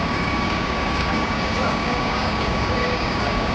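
Steady machine noise: a constant low rumble and hiss with a thin, unchanging high whine, under faint crowd chatter.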